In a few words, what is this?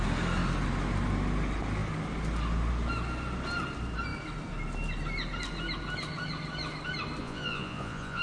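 birds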